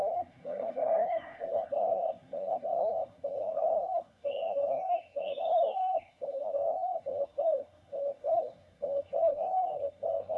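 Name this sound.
dove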